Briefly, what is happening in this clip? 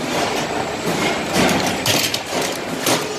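Metal clanking from steel profile pieces being worked at a hand-lever bending tool.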